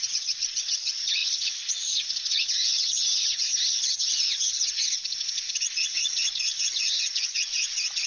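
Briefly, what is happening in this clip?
Swallows twittering.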